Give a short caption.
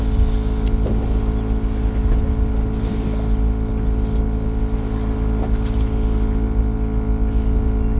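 An engine idling steadily, its hum holding a constant pitch, over a low rumble, with brief faint high-pitched sounds now and then.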